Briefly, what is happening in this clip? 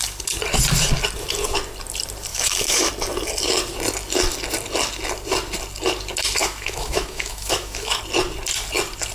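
A person chewing and crunching mouthfuls of spicy papaya salad with rice noodles and raw greens, in irregular crunches throughout.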